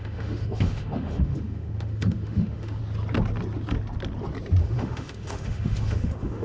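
Low steady hum aboard a fishing boat, with scattered knocks and clicks of things being handled on deck.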